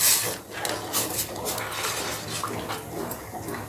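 A steel spoon stirring milky masala tea in a stainless steel pot: liquid swirling, with a few light scrapes and clinks of the spoon against the pot.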